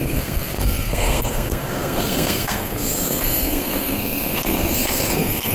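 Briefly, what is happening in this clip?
Footsteps scuffing on a gritty cave floor with camera handling noise.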